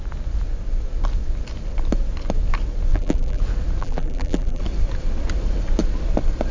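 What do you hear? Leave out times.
Wind buffeting the microphone, a heavy low rumble that rises and falls in gusts.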